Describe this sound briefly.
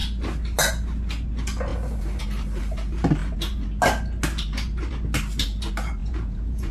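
Eating at a table: chewing, and chopsticks clicking and scraping against glass and stainless steel bowls.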